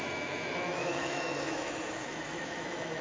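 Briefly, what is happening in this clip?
Small electric motor and propeller of a 61 g Micro Yak EPP indoor RC airplane running as it is launched and flown. It makes a thin, steady high whine.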